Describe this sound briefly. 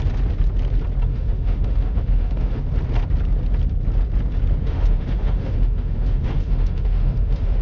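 Car driving on a slushy, snow-covered road, heard from inside the car: a deep, steady rumble of engine and tyres, with many small clicks and knocks throughout.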